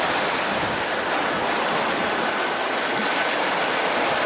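Steady rushing noise of wind and sea waves at the shore, even and unbroken.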